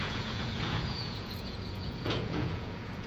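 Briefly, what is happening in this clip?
Construction site ambience: a steady low machinery rumble with scattered sharp metal knocks and clanks.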